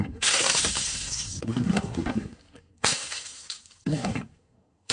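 Glass jars tumbling down stairs and shattering: a long run of clattering and smashing glass for the first two and a half seconds, then separate crashes about three and four seconds in, and another near the end.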